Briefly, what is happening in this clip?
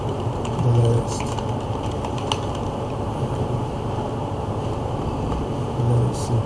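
Computer keyboard keys tapped now and then, a few scattered clicks, over a steady low hum and background noise.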